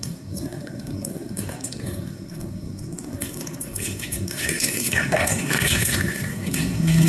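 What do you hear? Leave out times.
Milk poured in a thin stream from a steel vessel into a steel pot, splashing into the milk already in it.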